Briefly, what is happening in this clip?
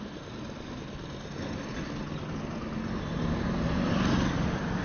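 Road and traffic noise from riding an Ola S1 Pro electric scooter as it pulls away and gathers speed, growing steadily louder.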